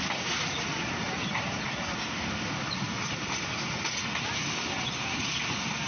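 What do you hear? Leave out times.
Moving Pakistan Railways passenger coach of the Badar Express, heard from its open window: a steady rumble and rattle of the train running along the track, with scattered clicks of the wheels.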